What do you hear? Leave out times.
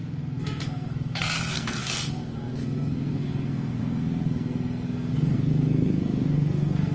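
A steady low motor hum, like an engine idling, runs throughout.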